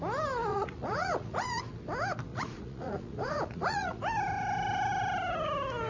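Young puppy howling: a quick run of short rising-and-falling yips and whines, then one long drawn-out howl over the last two seconds that drops in pitch as it ends.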